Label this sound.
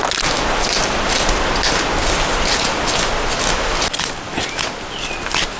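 fish scaling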